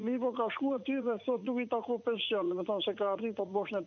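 Speech: a caller talking continuously over a telephone line, the voice thin and narrow in sound.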